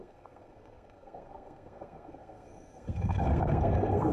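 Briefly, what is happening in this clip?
A scuba diver breathing underwater through a regulator.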